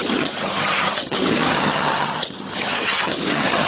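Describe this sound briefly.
Fireworks display: a dense, irregular run of sharp bangs from shells bursting.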